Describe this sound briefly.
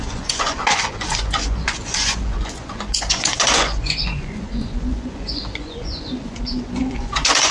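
Hand tools working on a fridge's plastic back vent grille: scattered clicks and clatters of a screwdriver against plastic and metal as the grille is unscrewed and lifted off, with pliers and screwdriver knocking on stone paving.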